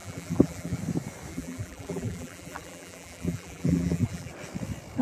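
Steady rush of river water around a wading angler, with a few brief low bumps.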